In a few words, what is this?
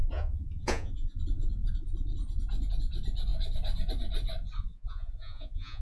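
pencil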